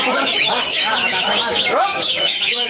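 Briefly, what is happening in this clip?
Dense birdsong from a caged cucak hijau (green leafbird) singing among other songbirds: rapid, overlapping high chirps and sliding whistles, with people's voices underneath.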